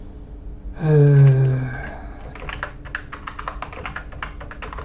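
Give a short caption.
Computer keyboard typing.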